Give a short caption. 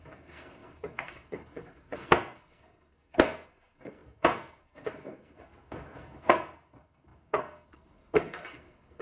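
Hard plastic parts of a Fisher-Price Sit, Stride & Ride Lion walker knocking and clicking together as the blue seat is pushed down onto the yellow body.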